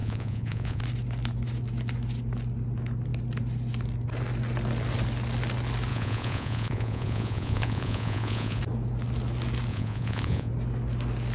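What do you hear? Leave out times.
Hands crushing crumbly reformed gym chalk: sharp crackling and crunching of chalk pieces breaking.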